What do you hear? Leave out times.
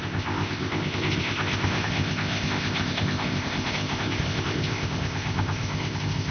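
1988 Kawasaki GT750's air-cooled inline-four engine idling steadily.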